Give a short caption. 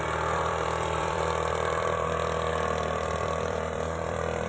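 Backpack engine-powered blower running steadily at working speed as it broadcasts granular fertilizer over a rice paddy, its pitch wavering slightly.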